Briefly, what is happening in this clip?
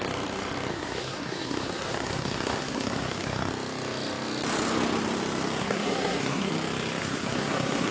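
Small petrol engine running steadily, the kind that powers hydraulic rescue tools during vehicle extrication.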